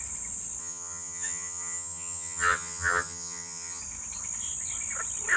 Neo Thronio coast, evening sounds - crickets, birds, frogs.
Coastal area with grasses. Corn bunting, Cettis warbler, crickets, frogs.
Kamena Vourla, Greece, 29 May 2011